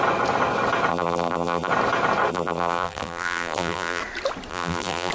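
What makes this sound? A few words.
fish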